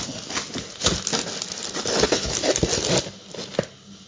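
Clear plastic wrapping crinkling and rustling as a rolled diamond painting canvas in its plastic sleeve is handled, with small clicks and taps. It dies down about three seconds in.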